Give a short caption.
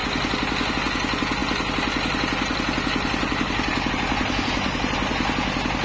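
Homemade belt-driven circular saw, powered by a stationary single-cylinder diesel engine, ripping a petung bamboo culm lengthwise: the engine runs steadily under load while the blade cuts.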